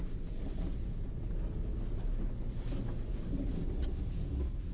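Toyota off-road truck driving slowly over rough, frosty field ground, heard from inside the cab: a steady low rumble of engine and tyres.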